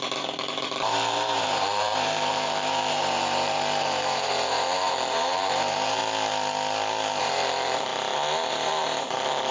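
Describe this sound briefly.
A tuned-up New West 588 two-stroke chainsaw, run without a muffler, cutting hard. Its engine note repeatedly sags and recovers as the chain bites.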